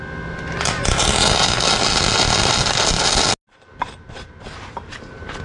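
Stick-welding arc crackling and sputtering for about three seconds as a steel flange is welded to a pipe bend, cutting off suddenly. Then a run of separate light metal taps and clicks.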